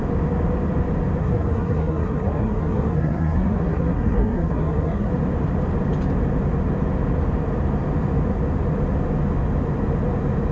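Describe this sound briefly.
Steady cabin noise of a jet airliner in flight: a constant drone of engines and rushing air, unchanging in level, with a steady hum running through it.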